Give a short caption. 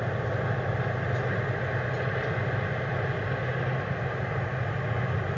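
Tank engine running with a steady, unbroken rumble.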